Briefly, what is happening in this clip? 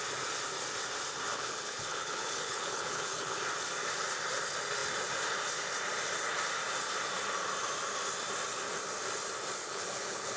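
BK 117 rescue helicopter running on the ground with its twin turboshaft engines and rotors turning.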